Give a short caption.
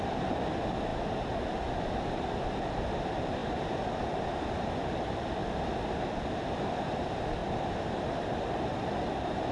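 Water rushing steadily over a river spillway, an even, unbroken rush.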